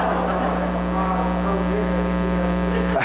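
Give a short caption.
Steady electrical mains hum and buzz in the sound system, with many even overtones.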